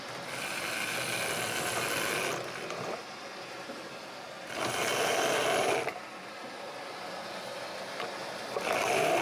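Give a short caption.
Model railway trains running on sectional track: a steady whirr and clatter of small electric motors and wheels on the rails.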